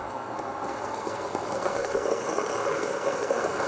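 Enamel pot of soup heating on an Esperanza EKH006 induction hot plate drawing about 1100 W, giving off a rattling crackle that grows steadily louder as the pan heats.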